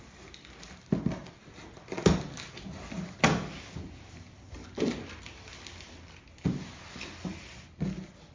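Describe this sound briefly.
Cardboard shipping box being opened by hand: packing tape cut and torn, cardboard flaps scraped and pulled open, with irregular sharp knocks and taps against the box.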